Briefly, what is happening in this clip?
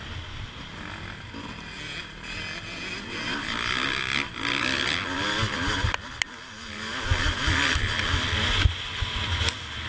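Onboard sound of a 2007 Suzuki RM250 two-stroke motocross engine, revving up and dropping back repeatedly as the throttle is worked. Wind buffets the camera microphone throughout.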